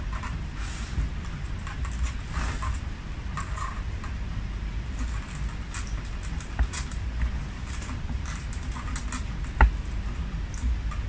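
Small ticks, light taps and scratchy rustles of balsa-wood parts being handled and fitted while a tail control surface is glued in place, with one sharper click about nine and a half seconds in.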